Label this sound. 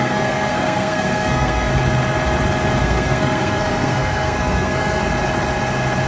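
printer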